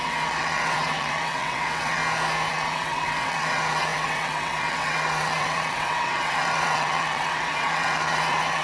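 Drill Master electric heat gun running steadily on its low setting, a fan rush over a steady hum with a slow, regular waver. It is being passed over wet epoxy resin on a tumbler to even the coat and pop bubbles.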